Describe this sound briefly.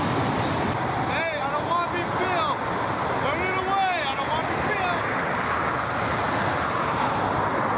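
Emergency vehicles running at a roadside scene.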